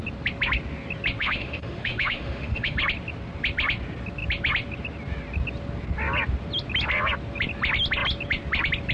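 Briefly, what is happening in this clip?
Kali kirak quail (batera) calling.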